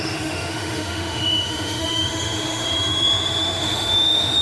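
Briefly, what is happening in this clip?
Model jet turbine of a large radio-controlled F-104 Starfighter spooling up after starting.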